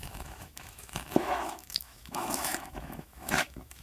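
Kitchen knife slicing through raw yellow stingray liver on a plastic cutting board. The blade passes through the soft liver with wet, squishy sounds, and there are sharp taps as it meets the board, the loudest about a third of the way in and another near the end.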